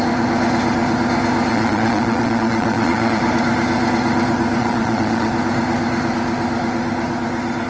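An old diesel passenger train's engine idling, a steady drone with a fast, even throb.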